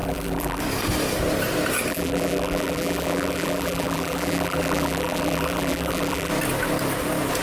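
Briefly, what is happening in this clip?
Steady mechanical hum, like a fan or motor running in the room.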